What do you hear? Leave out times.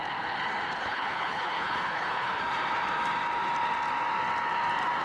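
A model freight train rolling steadily along the layout's track, its wheels running on the rails, over the constant murmur of a crowd in an exhibition hall.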